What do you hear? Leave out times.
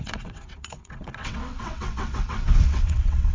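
Keys jangling and scattered clicks and knocks in a car interior.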